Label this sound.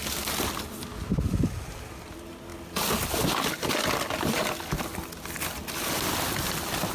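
plastic bag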